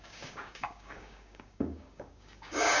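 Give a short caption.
Hand plane shaving along the edge of a thin ramin strip.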